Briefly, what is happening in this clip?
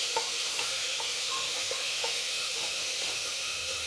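Tomatoes, onion and masala sizzling steadily as they fry in oil in an aluminium pressure cooker, salted so the tomatoes soften. A wooden spatula stirs them, scraping and tapping against the pot.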